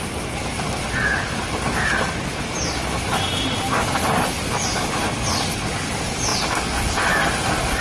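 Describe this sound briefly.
Gas welding torch flame hissing steadily as it heats and welds a motorcycle silencer pipe, with birds calling several times in short high chirps and a few faint ticks of metal.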